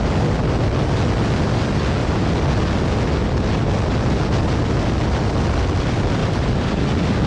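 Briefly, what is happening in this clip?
Wind rushing hard over the microphone of a moving motorcycle, a loud, steady roar of wind and road noise with the engine running underneath.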